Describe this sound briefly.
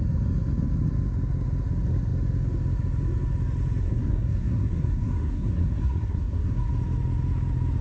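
Motorcycle engines running.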